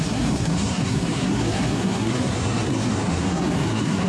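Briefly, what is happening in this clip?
KAI diesel-electric locomotive hauling a container freight train, its engine rumbling as it approaches.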